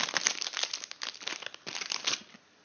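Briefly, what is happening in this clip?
Match Attax trading-card foil packet crinkling and tearing as it is opened.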